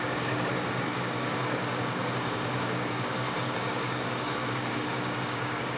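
Metal lathe running steadily while a turning tool faces the rough surface of a cast zinc-alloy (ZA-12 Zamak) hand wheel: a steady motor hum under the even hiss of the cut.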